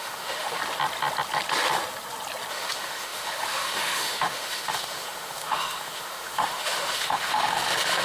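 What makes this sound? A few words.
water splashing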